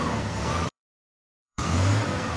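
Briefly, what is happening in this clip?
Toyota Land Cruiser engine running hard under load, with a high whine that wavers in pitch as the revs change.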